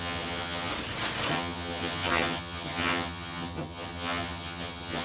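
Rummaging in a cardboard box of packed stock: a series of short rustles and scrapes of packaging, roughly one a second, the loudest a little over two seconds in.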